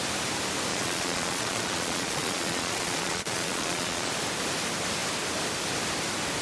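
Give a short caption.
Whitewater cascade rushing over rocks: a loud, steady rush of falling water that does not change.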